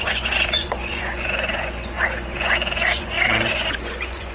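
A chorus of frogs croaking at night, calls repeating about every half second.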